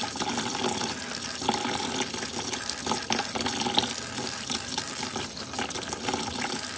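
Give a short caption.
Tap water running steadily into a stainless-steel kitchen sink as fish are rinsed under it, with a few light knocks from handling.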